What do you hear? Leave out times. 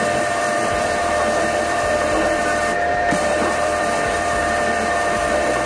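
Wire-feed (MIG) welder arc running steadily on thick steel at about 21 volts, a continuous crackling hiss that stops briefly several times between weld beads.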